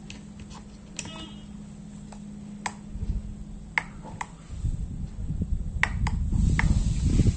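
Small plastic clicks and taps as a plug-in bulb holder with a fridge bulb is handled and pushed into an extension-board socket, with rustling handling noise building over the last few seconds.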